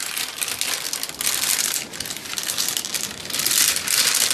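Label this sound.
paper wrapping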